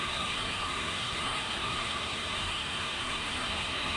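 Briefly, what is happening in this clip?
AV-8B+ Harrier's Pegasus turbofan heard from inside the cockpit: a steady loud roar with a high whine over it, unchanging throughout.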